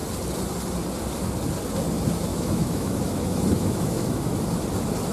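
Ferry engine running with a steady low rumble as the boat pulls away from the pier, with a rushing hiss of wind and water over it.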